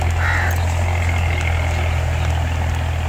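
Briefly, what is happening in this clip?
A steady low hum, like an engine running some way off, with birds calling.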